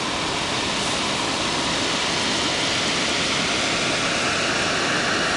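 A steady, even rushing noise with no distinct events in it.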